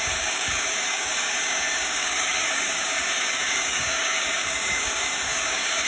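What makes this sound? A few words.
hair dryer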